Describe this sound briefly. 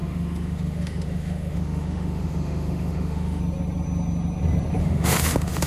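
Car engine idling with a steady low hum.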